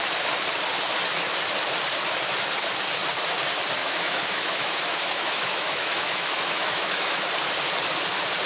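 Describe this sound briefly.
Fast-flowing river water rushing and splashing over rocks, a steady loud rush.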